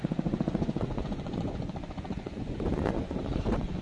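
A small helicopter flying low and close by, its main rotor beating in a rapid, steady throb.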